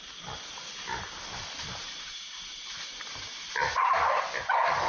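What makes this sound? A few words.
pig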